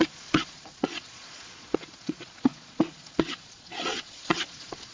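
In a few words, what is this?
spatula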